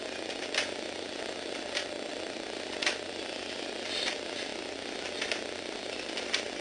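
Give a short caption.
Motor-driven Lego Technic model piston engine running: the small electric motor and plastic gears whir steadily.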